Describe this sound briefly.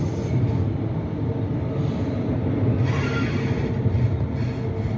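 Queensland Rail electric multiple-unit trains (an SMU and an NGR) arriving.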